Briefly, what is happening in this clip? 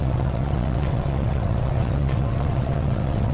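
Small dinghy outboard motor running at a steady speed while under way, with water rushing along the hull and scattered light ticks.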